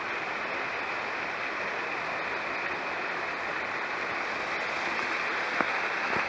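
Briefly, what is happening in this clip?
Steady rush of water from a small waterfall spilling into a rocky pool.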